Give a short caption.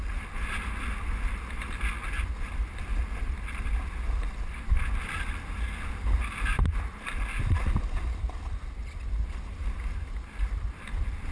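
Rushing wind on an action camera's microphone during a fast slide down a snow slope, with edges scraping and chattering over crusty snow.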